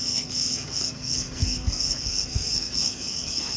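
Steady high-pitched buzzing of an insect chorus, with a faint even pulsing. A faint low hum and a soft thud about one and a half seconds in lie beneath it.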